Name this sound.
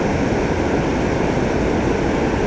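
rushing water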